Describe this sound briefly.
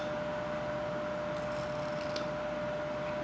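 Carving knife slicing chips off a wooden block.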